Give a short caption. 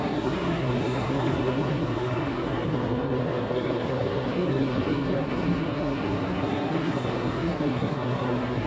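Zontes G1's single-cylinder 155 cc four-stroke engine running on the move, over a steady rush of wind.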